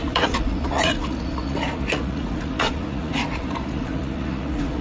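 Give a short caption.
A spatula stirring and scooping thick chickpea curry in a nonstick pan.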